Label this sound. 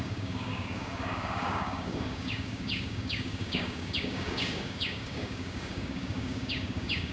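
vehicle engine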